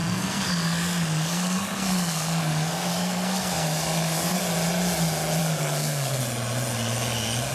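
International farm tractor's diesel engine running flat out while pulling a weight-transfer sled, its engine note wavering up and down and settling lower about six seconds in. The sound drops off sharply at the end.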